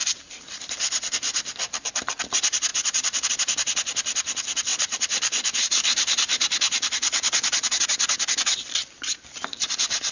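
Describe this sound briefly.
Sandpaper rubbed by hand over a hard plastic Nerf blaster shell part in rapid back-and-forth scratchy strokes, stopping briefly a few times.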